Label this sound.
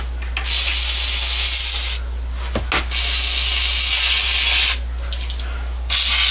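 spray can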